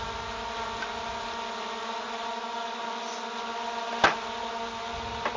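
A steady mechanical hum, like a small motor running at constant speed, with one sharp knock about three and a half seconds in and a lighter one a second later.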